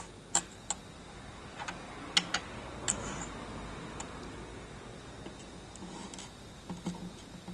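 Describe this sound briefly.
Small hard-plastic Re-Ment miniature toy pieces clicking and tapping as they are handled and set down on a tabletop.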